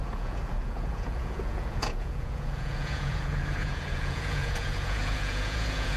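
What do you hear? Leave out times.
Kei mini-truck's small engine running in the cab while driving.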